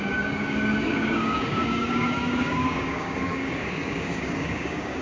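ICF Medha electric multiple unit accelerating away from a station. Its wheels rumble on the rails over the whine of its electric traction motors, which rises slowly in pitch as the train picks up speed, while a few higher tones fall away.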